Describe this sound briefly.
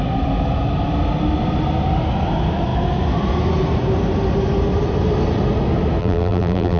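Hanshin 9300 series electric train pulling out and accelerating: a motor whine in several tones that slowly rise in pitch, over the steady rumble of the wheels on the rails.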